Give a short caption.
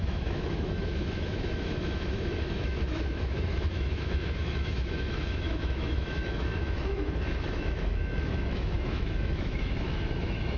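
Freight cars of a long mixed freight train rolling steadily past a level crossing. A continuous rumble of wheels on rail is joined by a faint steady high-pitched tone.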